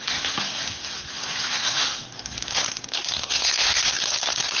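Crinkling of plastic jewelry packaging being handled, in many small crackles that grow louder in the second half.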